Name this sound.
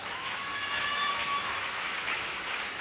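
applause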